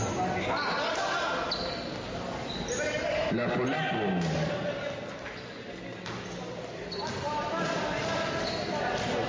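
A basketball bouncing on a hard court during live play, echoing in a large gym, with players and onlookers shouting.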